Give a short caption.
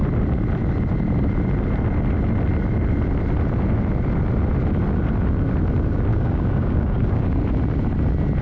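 1982 Yamaha XS400 Maxim's parallel-twin engine running steadily under way, under a dense, even rush.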